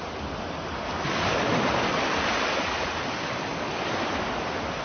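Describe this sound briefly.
Small waves washing onto a sandy shore.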